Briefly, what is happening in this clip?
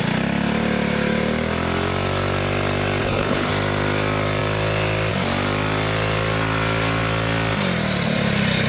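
Single-cylinder pit bike engine pulling hard under a riding throttle. Its pitch climbs.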